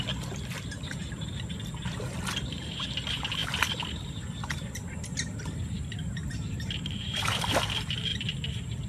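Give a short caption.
Water sloshing and splashing as someone wades knee-deep through flooded brush, with short swishes and clicks, over a steady low rumble.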